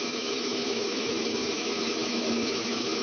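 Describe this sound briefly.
Kitchen tap running steadily into a stainless-steel sink as things are rinsed under the stream.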